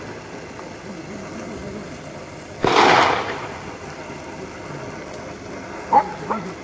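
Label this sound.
dog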